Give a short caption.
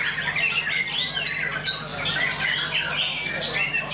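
White-rumped shama (murai batu) singing a fast, unbroken run of varied chirps, trills and squawky notes, over a steady low hum.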